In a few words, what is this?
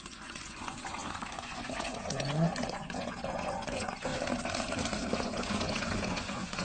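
pouring liquid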